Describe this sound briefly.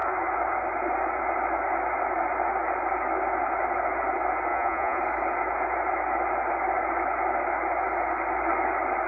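Tecsun H-501X shortwave receiver in upper sideband, tuned slowly across the 8 MHz shortwave band: a steady hiss of band noise and static through the narrow sideband filter, with a few faint steady tones under it.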